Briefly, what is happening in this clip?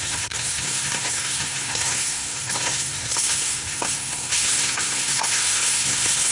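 Julienned vegetables sizzling in hot oil in a stainless steel wok as a spatula stirs and tosses them, with scattered clicks and scrapes of the spatula against the pan.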